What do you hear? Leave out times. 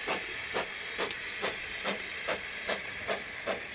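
Narrow-gauge steam locomotive 'Blanche' pulling away with a train of carriages: sharp exhaust beats that gradually quicken and fade as she draws off.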